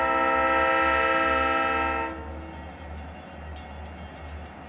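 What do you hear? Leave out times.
Union Pacific diesel locomotive's air horn sounding as it approaches.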